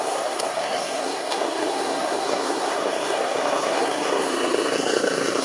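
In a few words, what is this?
traffic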